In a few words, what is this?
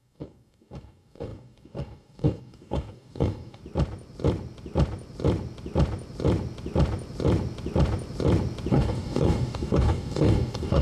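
footsteps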